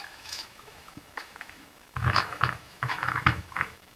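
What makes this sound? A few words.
handling noise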